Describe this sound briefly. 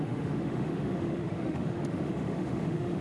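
Steady cabin noise of a Boeing 787 airliner in flight: a constant low rush of airflow and engines.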